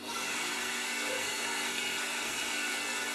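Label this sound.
freeze dryer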